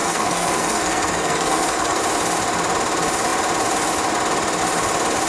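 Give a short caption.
Steady mechanical whir and clatter of a film projector running, an even machine sound with a faint regular pulsing.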